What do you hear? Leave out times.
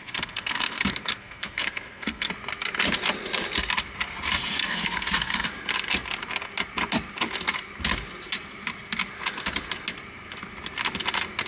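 Black plastic Crazy Octahedron Plus twisty puzzle clicking and clattering as its pieces are handled and turned.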